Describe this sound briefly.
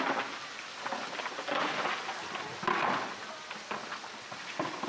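A polar bear knocking and shoving a hollow roly-poly toy about on wet concrete: a run of irregular hollow knocks and scrapes.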